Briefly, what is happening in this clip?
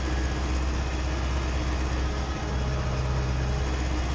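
Ursus tractor engine running steadily under load, heard from inside the cab, as the tractor pulls a cultivator across a field. The low engine hum holds an even pitch and level.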